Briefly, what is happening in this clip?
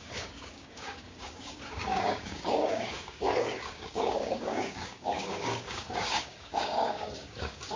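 Labradors growling in short repeated bursts as they wrestle in over-excited play-fighting that is turning into a small scuffle.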